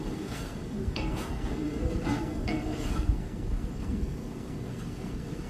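A wooden spoon stirring and scraping a shredded salt-cod mixture in a cast-iron pot, with scattered light clacks against the pot and a sharper knock near the end.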